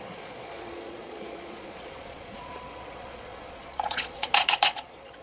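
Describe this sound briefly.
Light taps and clicks from a paintbrush being handled at the painting table.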